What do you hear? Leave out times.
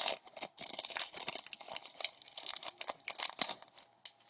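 Foil wrapper of a Pokémon trading-card booster pack crinkling and being torn open by hand.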